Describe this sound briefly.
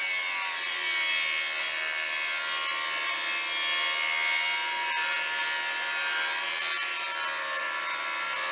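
DeWalt abrasive chop saw cutting steel: a continuous, steady grinding of the cut-off wheel through metal.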